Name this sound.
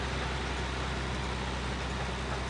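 tractor engine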